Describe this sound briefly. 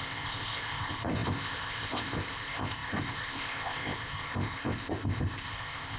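A wooden spoon stirring and turning wet cibes greens in a pot, with irregular knocks and rustles of the leaves over a steady sizzle as they cook.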